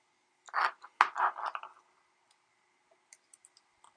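Fingers handling a micro quadcopter's stacked circuit boards, with small plastic and board clicks and scraping as the flight controller is worked loose from the 4-in-1 ESC. There is a sharp click at the start, two short bursts of scraping about a second in, then a few faint ticks near the end.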